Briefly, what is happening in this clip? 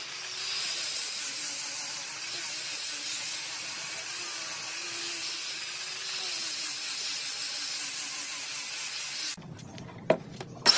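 A hand-held electric disc sander sanding a wooden panel frame, its motor hum wavering in pitch under hand pressure.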